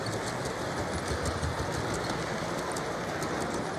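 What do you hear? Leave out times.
Model train rolling past on layout track: a steady rumble of wheels and motor with a quick, irregular patter of clicks from the wheels crossing rail joints.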